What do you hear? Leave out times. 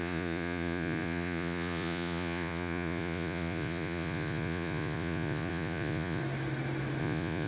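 A fan or blower running steadily: a constant low hum with fainter, higher steady tones.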